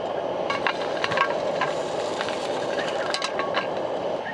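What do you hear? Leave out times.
Clinking and tapping of metal camp cookware and utensils on a camp kitchen table.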